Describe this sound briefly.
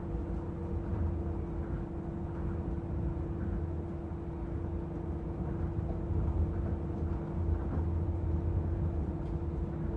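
Hitachi-built Tokyo Monorail Series 1000 car running at a steady speed, heard from inside the car: a continuous low rumble with a steady hum.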